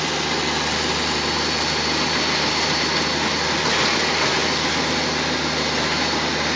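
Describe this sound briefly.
TYM compact tractor running under load with its rear rotary tiller churning through hard, dry clay on a ditch bank, a loud mechanical rumble and rattle.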